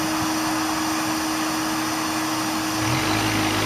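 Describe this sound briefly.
A bee vacuum's motor running steadily with a constant hum while bees are drawn into its cage.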